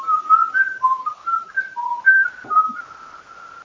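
A person whistling a short tune: a string of clear notes stepping up and down, ending on a longer held note that cuts off shortly before the end.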